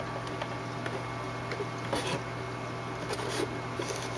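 Cardboard shipping box and packaging being handled, with a few brief rustles and scrapes as the box is closed, over a steady low hum.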